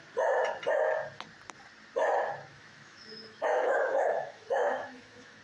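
A dog barking, about five barks with irregular gaps between them.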